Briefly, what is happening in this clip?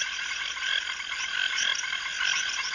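Chorus of several frog species calling at once at night: many short, overlapping calls at a few distinct pitches, each species with its own tone, keeping up a dense steady din.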